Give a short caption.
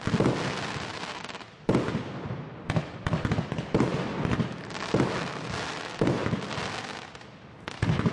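Fireworks display: aerial shells bursting in quick succession, with crackling between the bangs.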